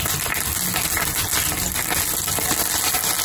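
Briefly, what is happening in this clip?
Curry leaves and a bay leaf spluttering in hot oil in a frying pan: a dense, steady run of crackles and pops, stirred with a spatula.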